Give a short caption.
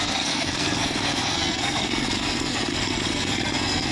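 Homemade circular sawmill running.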